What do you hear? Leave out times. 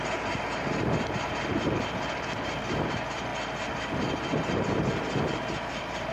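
Tractor engine running steadily as it pulls a PTO-driven bed-forming machine through the soil, with an uneven rumble throughout.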